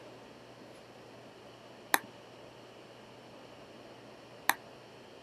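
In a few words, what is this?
computer mouse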